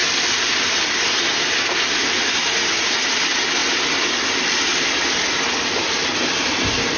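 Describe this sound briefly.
Onion paste frying in hot oil and butter in a pan, a steady sizzle, stirred with a wooden spatula.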